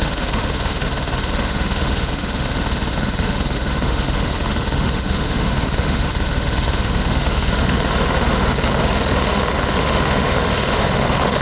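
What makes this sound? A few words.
helicopter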